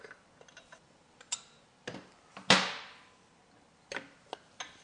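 Metal clinks and knocks of hand tools and loose connecting-rod parts being handled as rods and pistons come out of a Chevrolet 235 six-cylinder engine. There are about half a dozen separate clicks, and one louder clank about halfway through that rings on for most of a second.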